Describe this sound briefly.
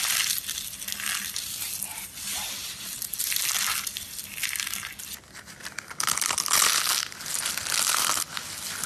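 Dry soap being crushed and crumbling in a run of irregular crisp crunches.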